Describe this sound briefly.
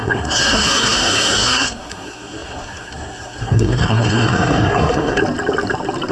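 Scuba diver breathing through a regulator underwater.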